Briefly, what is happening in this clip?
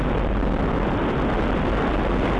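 Loud, steady wind rush buffeting the microphone of a camera moving fast downhill.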